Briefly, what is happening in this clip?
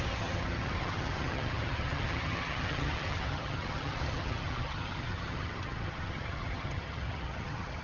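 Steady road traffic from a busy multi-lane road.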